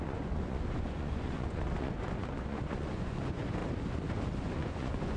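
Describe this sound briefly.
Volkswagen Tiguan driving along a dirt road: a steady low rumble of tyres and road noise, with wind buffeting the microphone.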